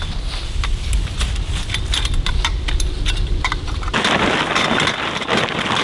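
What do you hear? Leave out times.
Tent pole sections knocking and clicking as they are pulled apart and put down on leaf litter, with wind rumbling on the microphone.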